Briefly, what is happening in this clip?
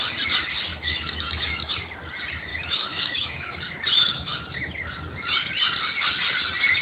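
A dense chorus of many birds chirping and calling over one another without pause.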